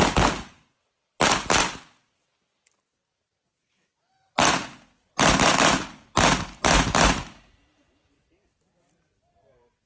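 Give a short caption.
Semi-automatic rifle fire from a Polish wz. 88 Tantal in 5.45×39: about twenty shots in five quick strings of one to six shots, with pauses between strings.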